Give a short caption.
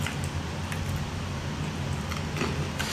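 A person eating fried chicken and rice: quiet chewing with scattered small clicks and taps, some from a metal spoon in a foam takeaway box, over a low steady hum.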